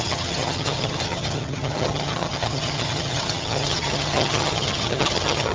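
Demolition derby car's engine running steadily, heard from inside the stripped cab, with loose parts rattling and clicking over it. The engine note drops slightly about two-thirds of the way through.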